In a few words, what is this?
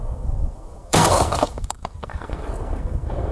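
shotgun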